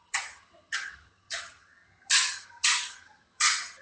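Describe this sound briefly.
Blocks of small magnetic balls snapping together one after another.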